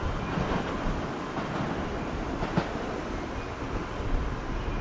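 A train running on the track, with a steady rumble of wheels on rails and one sharp click a little under two and a half seconds in.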